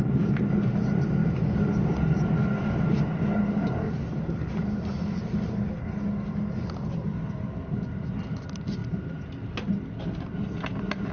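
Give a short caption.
Running noise of an E217 series electric train heard inside a passenger car.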